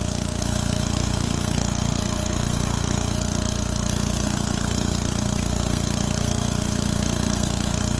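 Gas-engine pressure washer running steadily at about 3000 PSI: a constant engine hum under the hiss of the water jet from a 25-degree nozzle striking the motorhome's front panel.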